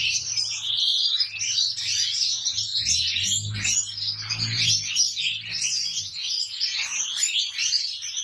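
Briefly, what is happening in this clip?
Many goldfinches and canaries in an aviary singing and chirping all at once, a dense, continuous chorus of overlapping high twitters and trills.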